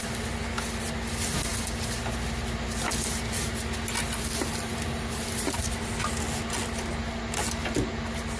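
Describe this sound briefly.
Scattered light clicks and taps of metal parts knocking together as a clutch master cylinder is wiggled into place behind the brake master cylinder, over a steady low hum.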